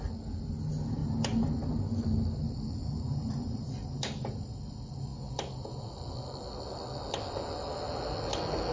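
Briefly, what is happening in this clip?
AC Infinity Airtitan ventilator fan running and speeding up as its controller's speed setting is stepped up: a series of about seven sharp clicks from the button presses.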